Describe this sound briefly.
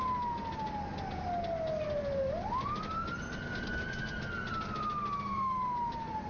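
Fire engine siren heard from inside the cab, wailing in a repeating cycle: each cycle rises quickly.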